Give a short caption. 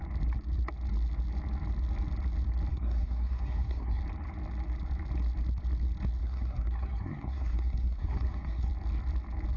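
Loud, steady low rumble of wind buffeting and trail vibration on a riding mountain biker's camera microphone, with a few faint knocks from the bike on the dirt singletrack.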